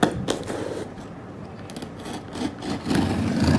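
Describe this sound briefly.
Packing tape on a cardboard box being slit with a thin pointed tool, scraping along the seam. A few sharp clicks of handling come first.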